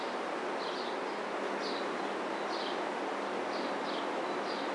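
Dairy barn ambience: a steady, loud rushing of ventilation fans, with a small bird giving short falling chirps, often in pairs, about once a second.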